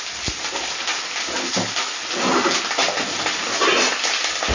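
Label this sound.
frying pan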